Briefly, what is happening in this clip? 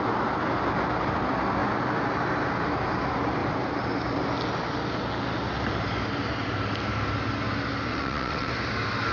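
Passing road traffic on an otherwise quiet street.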